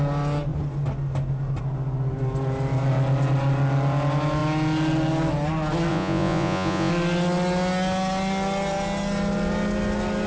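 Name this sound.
car engine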